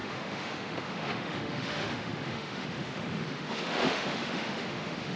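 Sea water rushing and splashing past the hull of a sailboat under way, with wind buffeting the microphone. The rush swells in surges, the strongest about four seconds in.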